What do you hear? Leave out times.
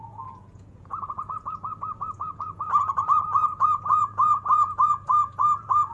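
Zebra dove (perkutut) singing.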